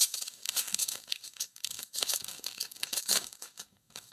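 Foil trading card pack wrapper being torn open and crinkled by hand: a dense run of crackling that dies down about three and a half seconds in, leaving a few light ticks.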